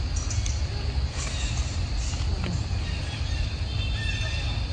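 Outdoor ambience: a steady low rumble with scattered light ticks and rustles, and a few faint high chirps about three and a half to four and a half seconds in. No clear monkey call stands out.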